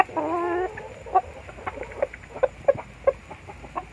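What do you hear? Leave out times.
Chickens clucking.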